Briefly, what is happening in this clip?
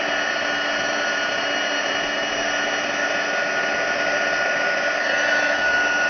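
Craft heat tool (embossing heat gun) blowing steadily, a constant rush of air with a faint steady whine, as it melts gold embossing powder on black cardstock.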